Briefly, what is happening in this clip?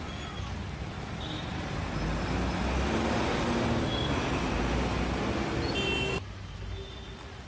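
Road traffic in heavy rain on a waterlogged street.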